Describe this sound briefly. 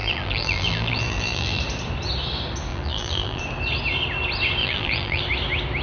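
Wild songbirds singing, one repeating a phrase over and over.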